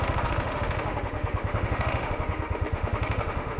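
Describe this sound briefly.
Royal Enfield Classic 350's single-cylinder engine running at low speed, a steady rapid beat of firing pulses.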